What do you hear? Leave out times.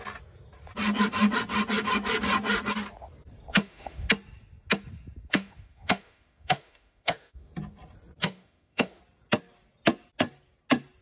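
Saw rasping back and forth through a thick green bamboo cane.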